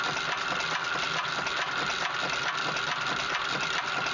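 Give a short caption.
Automated bullet-swaging press running, punching lead cores into .22 cal airgun slugs, with a rapid, even clatter of press strokes over a steady machine whine.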